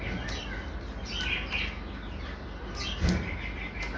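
Caged birds giving short, repeated chirps, with one louder thump about three seconds in.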